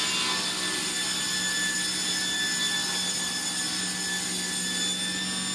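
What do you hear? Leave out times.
Sliding-table circular panel saw running steadily while its blade rips along paulownia slab-edge offcuts to edge them into boards.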